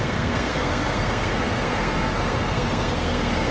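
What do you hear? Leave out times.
2002 Trane XR11 3.5-ton heat pump outdoor unit running steadily in cooling mode: a low, even hum from the compressor under the rush of air from the condenser fan.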